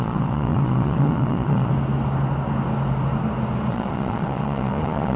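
Steady low rumble of outdoor background noise, with a low hum that stops about four seconds in.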